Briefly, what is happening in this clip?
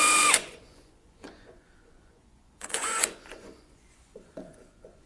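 Power drill running in two bursts.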